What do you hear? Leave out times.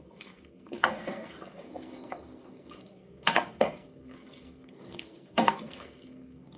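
Metal utensils stirring and scraping against the side of a stainless steel pot while a chopped fish-and-vegetable salad is tossed.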